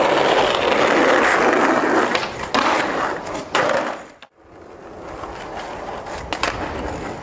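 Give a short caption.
Skateboard wheels rolling over asphalt: a continuous gritty rumble with scattered clacks.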